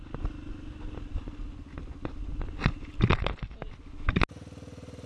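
Small dirt bike engine running while being ridden, with many sharp knocks and rattles over it. About four seconds in, it cuts abruptly to the engine idling steadily.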